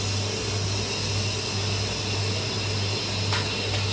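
Steady low rumble and hiss of the burner under a large steaming karahi of masala, with one light click about three and a half seconds in.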